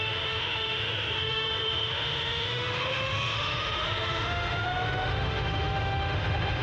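Boeing 777's GE90 turbofan engines spooling up for takeoff: a steady loud jet roar with whining tones that rise slowly in pitch as thrust comes up.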